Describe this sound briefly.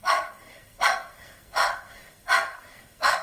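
Kapalabhati (breath of fire) breathing.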